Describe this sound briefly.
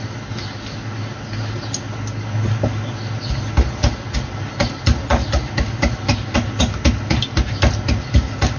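A steady low electrical hum runs throughout.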